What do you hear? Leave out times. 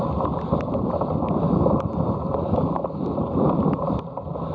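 Wind rushing over the microphone of a camera riding along on a cyclocross bike at speed, with many small knocks and rattles from the bike on rough ground.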